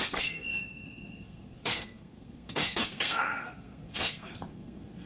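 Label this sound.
chicks, cleaver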